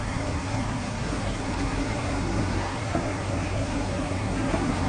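Steady mechanical hum of a running motor, with a low drone made of several steady tones and a few faint clicks.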